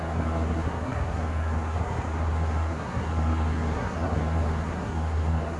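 A steady low hum with an even hiss of background noise and no distinct events.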